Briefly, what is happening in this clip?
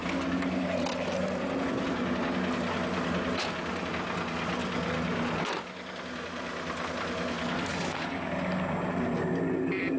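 Pickup truck engine running and revving through a mud hole, heard from inside the cab, its pitch rising and falling.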